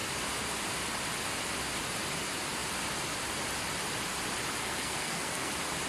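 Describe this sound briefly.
A shallow rocky river rushing over stones: a steady, even wash of running water.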